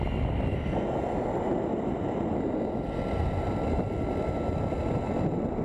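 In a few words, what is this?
zipline trolley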